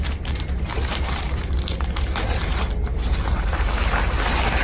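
Clear plastic polybag crinkling and rustling in quick, irregular crackles as it is handled and a pair of shorts is pulled out of it. The crackling grows busier and a little louder near the end.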